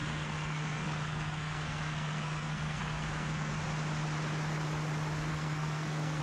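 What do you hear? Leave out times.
Outboard motor driving a small boat at a steady cruising speed, holding one unchanging pitch, over the loud rushing hiss of water spray along the hull.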